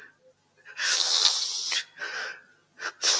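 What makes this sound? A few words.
breathing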